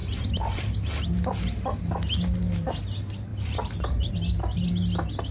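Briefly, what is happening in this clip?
A brood of young chicks peeping constantly as they peck at feed, with the mother hen clucking now and then, over a steady low hum.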